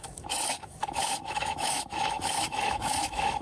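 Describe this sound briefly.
Wood being cut on a foot-powered pole lathe.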